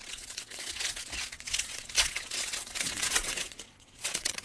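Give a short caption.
Foil wrappers of Bowman baseball card packs crinkling and rustling in the hands, with a stack of trading cards being flicked through.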